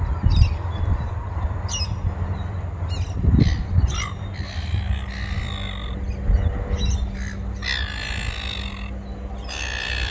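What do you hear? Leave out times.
A crow cawing.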